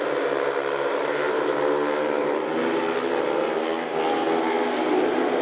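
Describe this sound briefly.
Four 500 cc single-cylinder speedway motorcycles racing, several engines revving hard at once. Their pitches sweep up and down again and again as the bikes accelerate down the straights and back off into the bends.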